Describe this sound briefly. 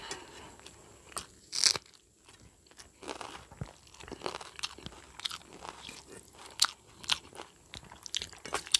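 Close-up eating sounds of a man eating rice and jackfruit curry with his hand: wet chewing and mouth clicks, and fingers mixing the rice on a steel plate.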